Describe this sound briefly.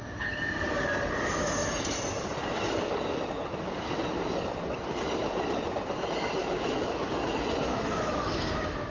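Diesel-hauled passenger trains passing close by at speed: engine noise with the rattle and clatter of wheels on the rails, in two loud passes.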